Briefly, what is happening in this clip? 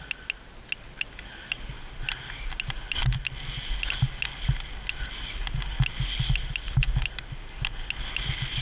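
Skis sliding and scraping over tracked, cut-up snow during a downhill run, with wind buffeting the camera microphone.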